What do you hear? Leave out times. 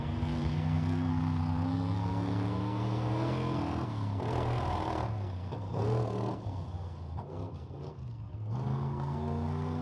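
Modified pickup truck's engine revving hard and repeatedly, its pitch climbing and dropping back several times as the driver opens the throttle and lets off while racing over a rough dirt course.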